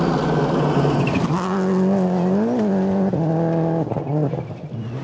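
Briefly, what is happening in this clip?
Subaru Impreza rally car's two-litre four-cylinder engine running hard on a loose gravel stage.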